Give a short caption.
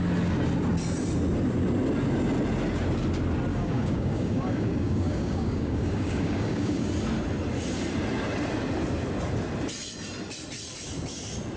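Double-stack intermodal container freight train rolling past at close range, its wheels running steadily and loudly on the rails.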